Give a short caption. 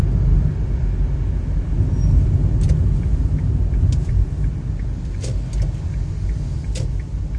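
Steady low rumble of a car's engine and tyres, heard from inside the cabin while driving along a city street.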